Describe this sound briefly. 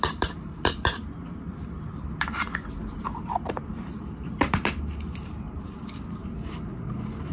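Hollow yellow plastic toy egg capsule being handled.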